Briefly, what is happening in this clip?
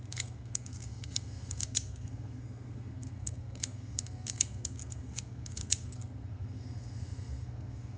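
Flat steel key being turned back and forth in a small antique brass lever lock, giving irregular small metallic clicks and scrapes as the levers and bolt move, over a steady low hum.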